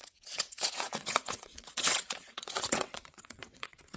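A baseball card pack's wrapper torn open and crinkled in the hands, in irregular bursts of crackling.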